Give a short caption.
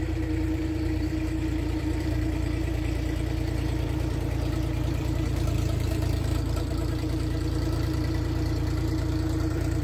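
Compact tractor engine running steadily.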